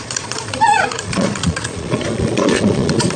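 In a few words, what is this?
monkey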